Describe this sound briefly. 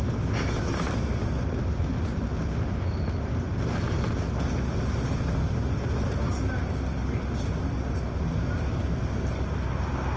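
Steady engine and road rumble of a VDL DB300 (Wright Gemini 2) double-decker bus under way, heard from inside the bus.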